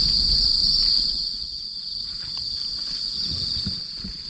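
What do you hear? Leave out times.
A steady, high-pitched insect chorus, like crickets singing, with the rustle of leaves and low knocks close by that come and go.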